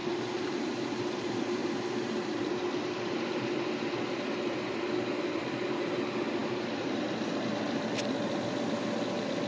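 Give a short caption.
Steady whirring hum of grow-tent ventilation fans, even and unbroken.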